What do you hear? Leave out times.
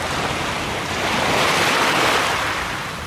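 Sea waves washing onto the beach. Two swells are heard.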